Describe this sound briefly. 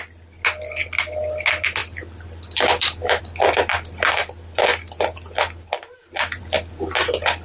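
Close-up crunching and chewing of hard, brittle white sticks: sharp irregular crunches in clusters, with quiet pauses between bites.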